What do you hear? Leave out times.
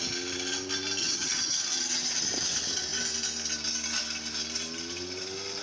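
Triumph TT600 motorcycle's inline-four engine running under throttle while cornering.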